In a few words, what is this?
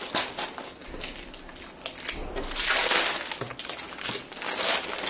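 plastic bag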